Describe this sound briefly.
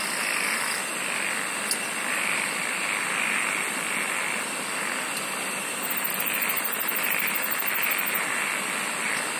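Insects and frogs chorusing together in a steady, dense trilling chorus.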